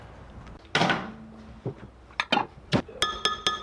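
Knocks and clinks of glass measuring cups and metal spatulas being handled on a wooden workbench, with a short rushing noise about half a second in and several quick, ringing clinks near the end.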